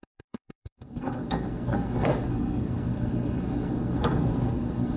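For about the first second, quick regular hand-tool strokes on the wooden axe handle, about six a second with silence between. Then a steady low shop hum with a few knocks and clunks of the handle at the bench vise, the loudest about two seconds in.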